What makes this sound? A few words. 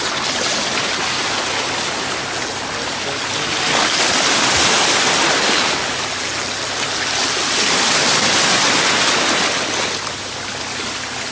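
sea waves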